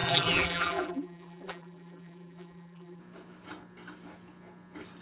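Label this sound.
cutoff saw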